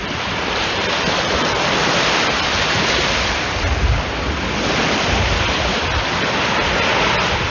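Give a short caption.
Small, gentle Caribbean waves breaking and washing up the sand.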